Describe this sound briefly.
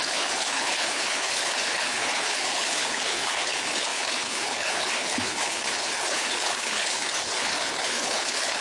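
Audience applauding at length in a large hall, a dense, even clapping that starts all at once and holds a steady level.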